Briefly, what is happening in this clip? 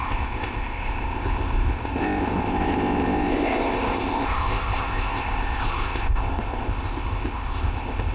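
Dirt bike engine being ridden, revving up in repeated rising runs and easing off between them, over a steady low rumble.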